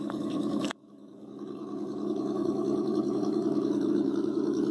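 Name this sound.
RC car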